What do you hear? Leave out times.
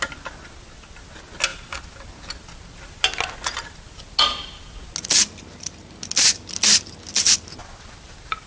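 Scattered clicks and metal knocks from bolts and parts on the fuel pump of a Mazda 2.3L MZR engine.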